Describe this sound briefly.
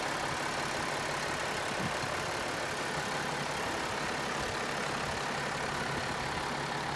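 2010 Kenworth T800's diesel engine idling steadily, heard up close at the open engine bay.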